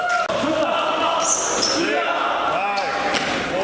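Indoor basketball game in a gym hall: players' voices and calls over a basketball bouncing on the hardwood floor, with the echo of a large room.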